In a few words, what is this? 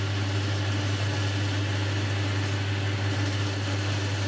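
lathe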